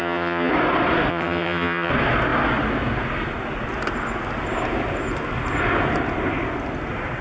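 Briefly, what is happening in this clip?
Airbus A330-200 twin-engine jetliner at takeoff thrust as it lifts off and climbs away.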